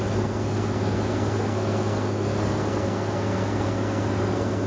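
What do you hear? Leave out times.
A wooden riverboat's engine running steadily under way, a loud, unchanging drone with a strong low hum.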